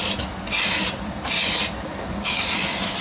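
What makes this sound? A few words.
clay scraping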